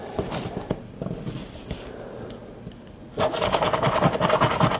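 A coin scratching the rub-off coating of a lottery scratch card: a few faint scrapes, a short pause, then from about three and a half seconds in, rapid, steady back-and-forth scratching.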